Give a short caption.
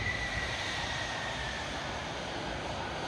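Lockheed Martin F-35A Lightning II's single F135 turbofan jet engine running at taxi power.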